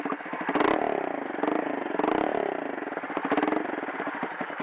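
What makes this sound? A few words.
motorcycle engine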